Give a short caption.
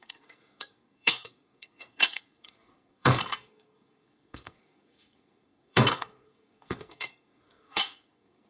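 Sharp metallic clinks and knocks as a bearing and a steel driver are set into a heat-expanded chainsaw crankcase.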